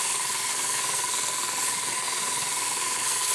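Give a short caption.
Compressed-air hiss of a gravity-feed paint spray gun spraying paint, with a steady whistling tone.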